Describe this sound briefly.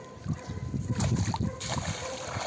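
Water trickling and splashing.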